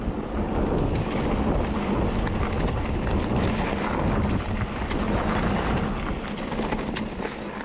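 Wind buffeting the microphone over the rumble of a mountain bike riding a rough trail, with scattered clicks and rattles.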